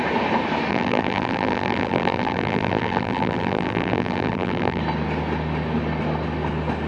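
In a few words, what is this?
passing train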